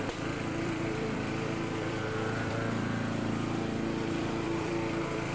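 A small engine running steadily at a constant speed, with an even buzzing hum.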